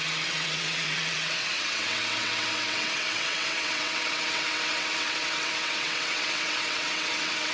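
Power hoof-trimming grinder cutting a cow's hoof: a continuous grinding hiss over a steady motor hum whose pitch shifts about one and a half seconds in.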